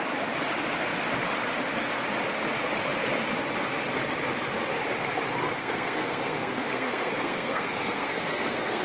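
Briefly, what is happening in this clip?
Stream water running steadily, an even rushing with no let-up.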